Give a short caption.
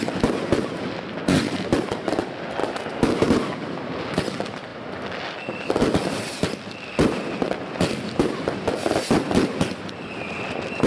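Consumer firework cakes firing shot after shot as a dense, continuous run of bangs, the shells bursting into stars overhead.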